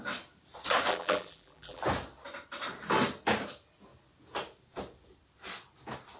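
Irregular off-camera handling noises: short knocks and rustles, a few a second, loudest about a second in and again about three seconds in.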